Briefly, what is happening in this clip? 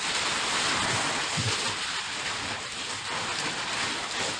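Polyethylene bag liners rustling and crinkling as they are handled and pulled over a wooden frame, rising and falling unevenly throughout.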